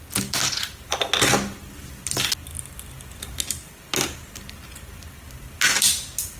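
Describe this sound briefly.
Irregular plastic clicks, snaps and short scrapes of a 3x3 Rubik's-style cube being handled, a centre cap prised off and its layers turned.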